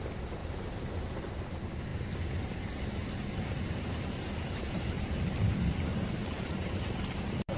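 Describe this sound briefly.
Thunderstorm: low rolling thunder that swells and fades several times over a steady hiss of rain.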